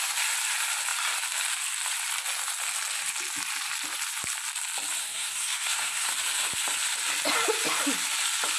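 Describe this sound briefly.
Dried red chillies, garlic and coriander seeds sizzling steadily in hot oil in a kadai, with a few light knocks.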